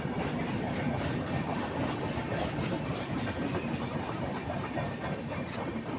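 Passenger coaches of an Indian Railways express train rolling past at close range: a steady rumble of wheels on rail, full of quick, uneven clicks as the wheels cross rail joints, with one sharper click near the end.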